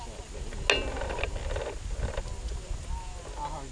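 Indistinct voices of people talking, over a low, uneven rumble of wind on the microphone, with one sharp click about a second in.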